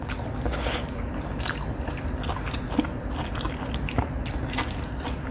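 A person chewing a mouthful of food close to the microphone: soft, irregular wet mouth clicks and smacks.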